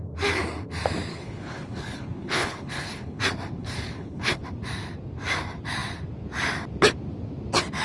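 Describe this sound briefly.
A young woman's anime voice acting.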